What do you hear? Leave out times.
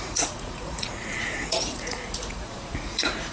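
Eating sounds: chewing.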